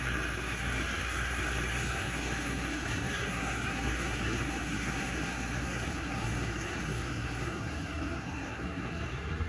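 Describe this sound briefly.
Fiat 640 tractor's four-cylinder diesel engine running steadily under load, pulling a rotavator (rotary tiller) through the field.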